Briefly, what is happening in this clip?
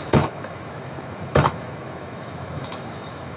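A few keystrokes and clicks on a computer keyboard and mouse as CAD commands are typed in.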